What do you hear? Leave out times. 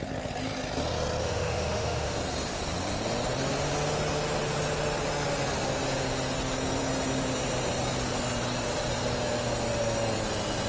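Gas-powered handheld cut-off saw cutting through concrete retaining-wall cap blocks at full speed.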